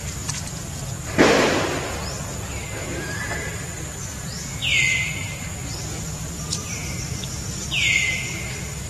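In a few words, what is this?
animal call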